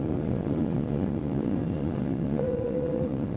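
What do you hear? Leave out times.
Steady low rumble of cabin noise inside a Boeing 737-300 climbing after takeoff, from its CFM56-3 jet engines and the airflow.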